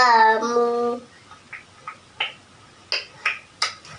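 A young girl singing a short phrase that ends about a second in, followed by a few light, sharp taps.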